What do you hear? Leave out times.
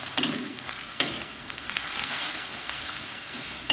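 Food frying in a pan, a steady sizzle.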